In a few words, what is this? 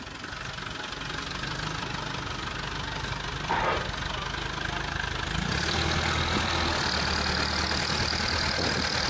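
forklift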